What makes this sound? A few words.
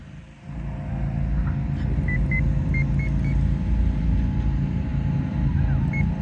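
wind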